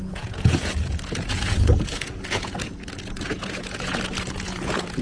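Plastic bait bag crinkling and rustling in a series of irregular crackles as it is handled, with a faint steady low hum beneath.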